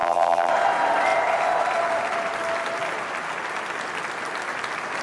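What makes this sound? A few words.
applause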